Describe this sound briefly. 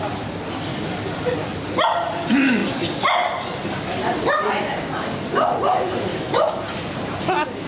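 Small dogs yapping, about nine short sharp barks at uneven intervals, over a background of people talking.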